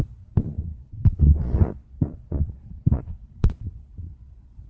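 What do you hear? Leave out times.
Handling noise on a phone's microphone: irregular sharp knocks and low rubbing thumps as the phone is moved and fumbled with.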